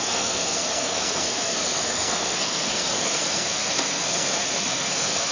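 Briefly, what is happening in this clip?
Steady, loud hiss of gas rushing through a service valve on a four-cylinder semi-hermetic compressor as the valve stem is turned with a wrench.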